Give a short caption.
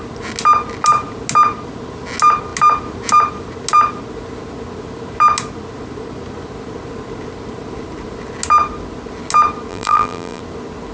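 AnyTone 5888UV III mobile transceiver's key-press beep: a short beep of about 1.2 kHz with each press as the menu is stepped through. There are dozens of beeps at uneven intervals, some in quick pairs.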